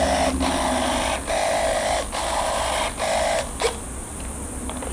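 Aileron servos in a foam RC airplane wing whirring in about five short runs under a second each, driven back and forth from a servo tester, ending in a sharp click.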